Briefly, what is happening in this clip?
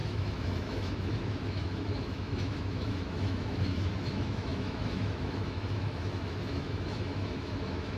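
Rumble and rattle of a passenger train's carriage running along the track, heard from aboard the rear coach, with irregular clicks of the wheels over rail joints. It grows slowly louder.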